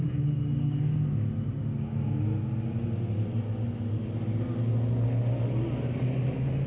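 Several folkerace cars racing on a dirt track, their engines running together and revving. The engine notes overlap and rise and fall in pitch as the cars accelerate and lift through the bend.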